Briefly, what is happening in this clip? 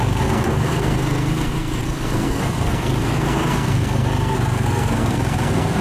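Small motorcycle engine of a sidecar tricycle running steadily in stop-go city traffic, its pitch shifting a little with speed.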